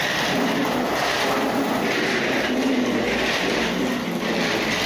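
A child's small bicycle with training wheels rolling fast over a ceramic tile floor. The wheels make a steady rattling rumble that swells and eases every second or so as the bike circles.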